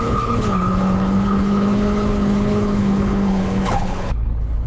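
Car engine revving up and then held at a steady high pitch for about four seconds, ending with a click. It is followed by a sudden change to a lower, steady rumble.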